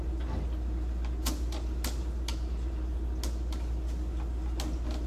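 A metal lathe runs with a steady low hum between threading passes. About eight sharp clicks come at irregular intervals over it.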